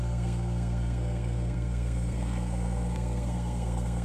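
A boat's motor running at a steady low drone with no change in pitch: the water taxi under way on the lake.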